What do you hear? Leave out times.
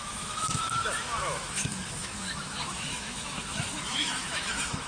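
Players shouting to each other during a small-sided football match, with a few sharp knocks of the ball being kicked.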